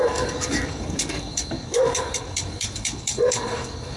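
A dog whining: three short whines of steady pitch, about a second and a half apart, with faint light clicks in between.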